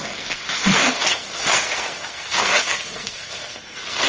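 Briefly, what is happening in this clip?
Clear PVC dress rustling and crinkling as it is handled and pulled on, in a handful of short separate bursts.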